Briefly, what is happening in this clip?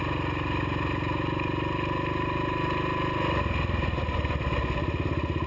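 Kawasaki KLR dual-sport motorcycle's single-cylinder four-stroke engine running steadily while riding a dirt track, heard from on the bike.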